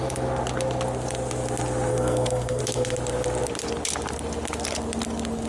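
Wood campfire crackling with irregular sharp pops, over a steady low hum whose tones shift about halfway through.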